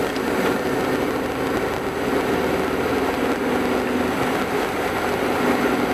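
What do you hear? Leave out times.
Car engine and tyre noise while driving at a steady speed: a continuous droning hum with road noise.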